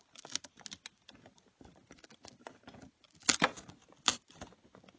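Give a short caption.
A cardboard advent calendar being handled and a door pushed and pried open: irregular crackles, clicks and taps of card and plastic tray, coming in dense clusters with short pauses.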